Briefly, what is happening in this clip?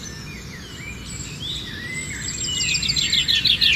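Many birds chirping and calling at once.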